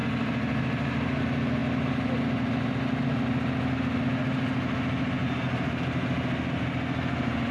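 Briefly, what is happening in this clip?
Hino truck's diesel engine running at a steady, unchanging speed.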